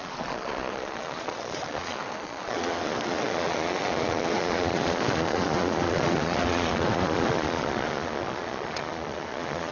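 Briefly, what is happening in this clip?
Surf washing against the jetty, with wind.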